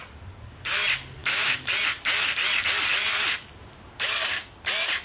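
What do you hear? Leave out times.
Cordless drill fitted with a flexible screwdriver shaft extension, run in many short trigger bursts, each a brief whirr that spins up and stops. The bursts come in quick groups of two to eight.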